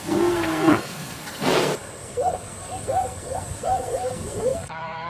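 Animal calls across two clips: first a giant panda's held, moo-like bleat with a short noisy huff, then zebras giving a string of short, yelping barks.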